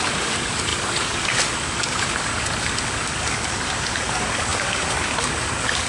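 Open-air field ambience dominated by wind rumbling on the microphone, with a few faint scattered clicks.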